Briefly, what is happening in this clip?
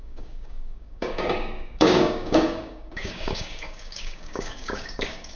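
Water pouring and splashing into a stainless steel pan around a rusty rifle barrel, with irregular drips and sloshes. The pan is being filled for boiling the rust off the barrel.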